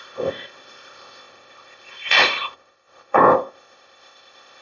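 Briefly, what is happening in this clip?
Handling noise from a dreamcatcher's metal hoop frame: scattered short knocks and clinks.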